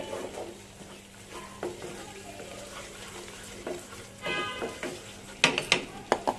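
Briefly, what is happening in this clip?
A spatula stirring and scraping a thick masala paste of ginger-garlic, turmeric and chili powder as it fries in a nonstick pan, with a low sizzle.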